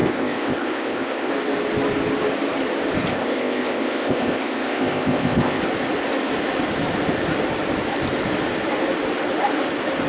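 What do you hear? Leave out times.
A pack of mountain bikes rolling fast on asphalt: a steady hum of knobby tyres and running drivetrains, with gusty rumble at the low end.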